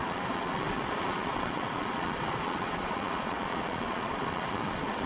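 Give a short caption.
Handheld gas torch burning with a steady flame as it heats a copper pipe joint for soldering.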